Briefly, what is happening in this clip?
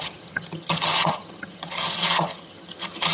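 Kitchen knife slicing an onion into half-rings on a wooden cutting board.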